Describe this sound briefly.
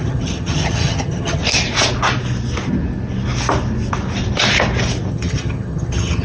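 Paper pages of a paperback book being turned and handled by hand: faint rustling with scattered sharper flicks and taps.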